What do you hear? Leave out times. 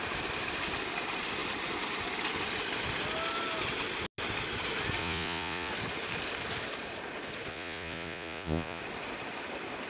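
Solar-powered, belt-driven irrigation pump running, with a heavy stream of water gushing steadily from its outlet pipe into a field channel.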